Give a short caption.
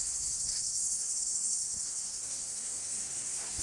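Steady, high-pitched chorus of cicadas running without a break.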